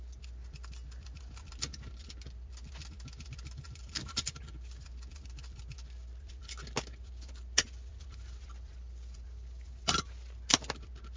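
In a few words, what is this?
metal tools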